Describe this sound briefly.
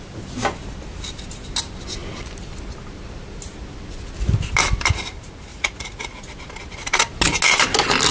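Hand disassembly of a Zoom H3-VR recorder: a string of sharp clicks and small rattles from screws and plastic casing parts being handled.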